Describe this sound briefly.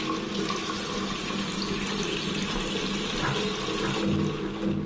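Bathroom tap running into a sink.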